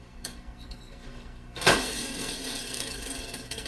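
Plastic spinner wheel on a Bean Boozled jelly bean tin, flicked and spinning. A sharp start about two seconds in, then a fast run of ratcheting clicks for about two seconds until the wheel stops near the end.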